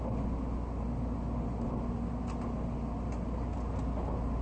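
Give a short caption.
Cabin noise of an N700A Shinkansen running into Hiroshima station: a steady low rumble.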